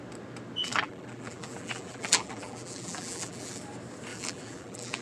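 Pages of a paper instruction manual being handled and turned: a few scattered short paper rustles and clicks, the sharpest about two and a half seconds in, over a steady low hum.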